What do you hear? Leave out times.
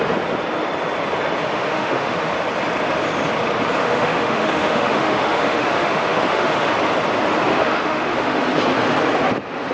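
Mahindra Roxor's turbo-diesel engine idling steadily, heard up close.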